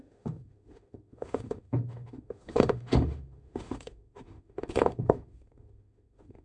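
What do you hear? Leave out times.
Old leather sole and welt being pulled off a welted shoe with pincers, the welt stitches already broken.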